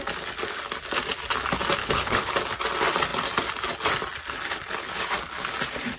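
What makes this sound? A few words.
plastic bag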